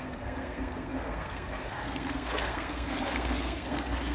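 Swimming-pool water sloshing and trickling as a swimmer moves through it and climbs out, getting a little louder after about two seconds.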